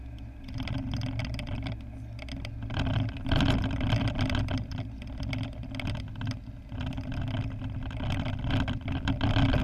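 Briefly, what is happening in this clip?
Car driving slowly along a town street, its engine and tyre noise heard from inside the cabin, with frequent small clicks and knocks.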